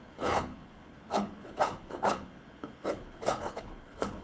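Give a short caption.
Curved drawknife cutting across a wooden board clamped in a vise: short scraping cuts in quick runs of three to five strokes.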